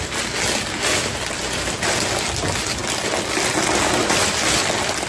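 Plastic mailer bags and wrapping rustling and crinkling in a dense run of small crackles as packages are opened by hand.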